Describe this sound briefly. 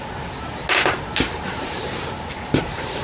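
Hands handling a cardboard book cover and embroidery thread while sewing a sketchbook's binding: a few short scratchy rustles and soft taps on the table.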